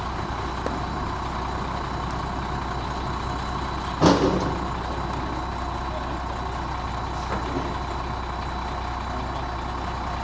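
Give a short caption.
Motorhome's diesel engine idling steadily, with two short, louder sounds.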